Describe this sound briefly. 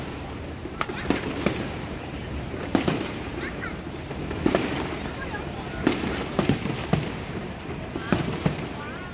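Aerial fireworks display: shells bursting in the sky in many sharp bangs, coming in quick, irregular succession.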